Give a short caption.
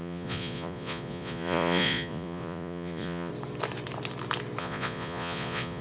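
Paper instant-oatmeal packet being handled, torn open and crinkled.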